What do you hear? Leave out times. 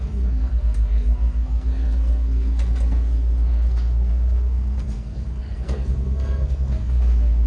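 Autosan Sancity M12LF city bus heard from the driver's cab: the engine pulls and rises in pitch as the bus accelerates.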